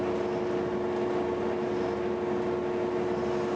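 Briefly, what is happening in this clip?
Blanchard 20D rotary surface grinder running, its magnetic chuck turning and coolant spraying: a steady machine hum with a strong constant tone over an even hiss.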